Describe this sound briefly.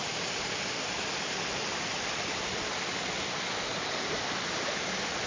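Waterfall: a steady rush of many thin streams of water falling from a rock ledge onto the rocks below.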